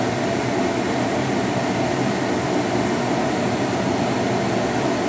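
Steady whir of a fan, with one light click near the end.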